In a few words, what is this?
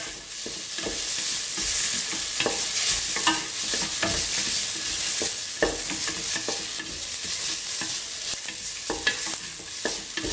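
frying pan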